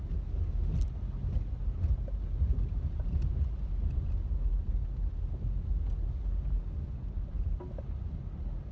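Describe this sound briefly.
Steady low rumble of a car driving on a rain-flooded road, heard from inside the cabin: tyres running through standing water, with a few faint ticks.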